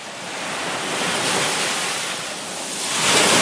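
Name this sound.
rushing noise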